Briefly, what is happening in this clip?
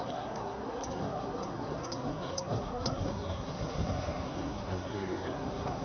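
Outdoor background ambience: a steady low rumble.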